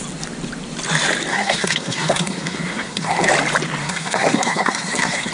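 Shallow lake water splashing and trickling softly as a young puppy paddles through it, with small scattered splashes.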